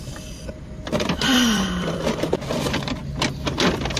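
Paper takeout bag rustling and crinkling as it is handled and opened, with a steady low hum underneath.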